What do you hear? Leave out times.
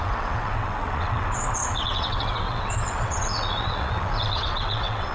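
Outdoor street ambience: a steady low rumble.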